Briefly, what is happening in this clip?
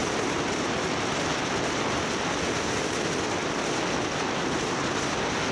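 Steady, unchanging noise of a moving vehicle on the road: tyre and wind rush with engine hum.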